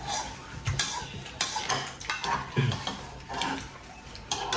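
Metal spoon clinking and scraping against a ceramic soup bowl, several separate sharp clinks.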